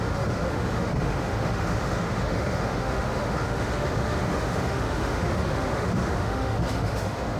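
A passenger train hauled by a WDM3D diesel locomotive running at speed, heard from an open coach doorway: a steady, deep rumble of engine and wheels on the track, with a few faint clicks about six and a half seconds in.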